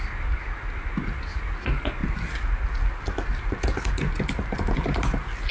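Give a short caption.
Typing on a computer keyboard.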